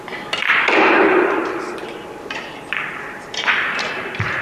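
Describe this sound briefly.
Russian billiard balls knocking, several sharp knocks each with a ringing echo through the hall.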